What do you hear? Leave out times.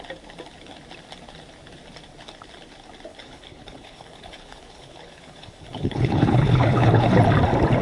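Underwater sound: a quiet, steady crackling hiss.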